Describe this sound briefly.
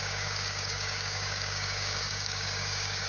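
Compact tractor's engine running steadily while it drives a rotary brush weeder through the soil between vine rows.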